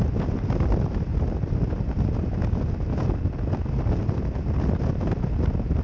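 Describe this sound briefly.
Wind buffeting the microphone of a camera on a motorcycle riding at road speed: a steady, loud rumble with no break.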